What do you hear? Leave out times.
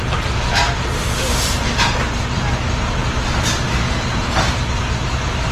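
A steady low mechanical drone throughout, with scattered knocks and clunks from handling a concert grand piano as its legs and lyre are taken off.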